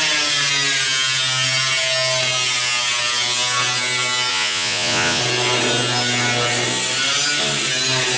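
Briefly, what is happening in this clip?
Electric angle grinder with a thin cutoff wheel cutting through rusted sheet-steel cab corner and rocker panel. The motor's whine wavers up and down in pitch as the wheel bites into the metal.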